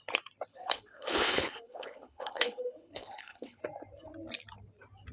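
Close-miked wet chewing and mouth smacks of a man eating chicken biryani by hand, with soft squishing as his fingers gather and squeeze the rice. Many short clicks and ticks, and one brief hissing rush about one and a half seconds in.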